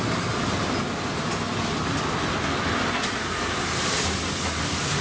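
Amphibious duck boat entering the water: its engine runs steadily under a rush of water and spray against the hull, which swells about four seconds in.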